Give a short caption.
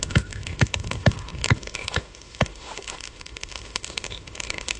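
Dry grass and twigs crackling and snapping as an open fire catches.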